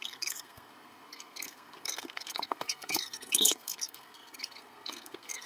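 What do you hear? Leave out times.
Rubber bands squeaking and rustling as they are stretched onto a rubber band ball and picked out of a loose pile: short, high, wavering squeaks in clusters.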